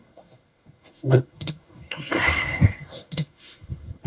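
A few faint, short clicks about a second in and again past three seconds, with a brief soft hiss between them.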